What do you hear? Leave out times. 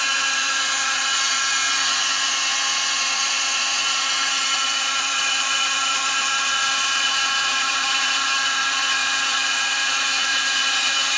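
Proxxon MF 70 CNC mini mill running its spindle, a steady high whine made of several tones, as a small end mill cuts a shim out of thin drinks-can aluminium.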